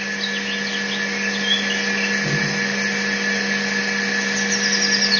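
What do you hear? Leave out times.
Birds chirping.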